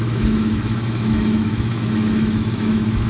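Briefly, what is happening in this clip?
A kitten purring: a steady low rumble that swells and eases in a regular rhythm with each breath.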